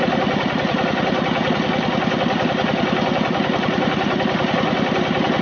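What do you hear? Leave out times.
Engine-driven bandsaw sawmill running steadily.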